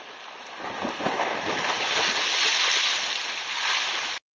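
Wind rushing over the microphone together with shallow water washing, an even rushing noise with low buffeting that swells over the first couple of seconds and eases a little near the end.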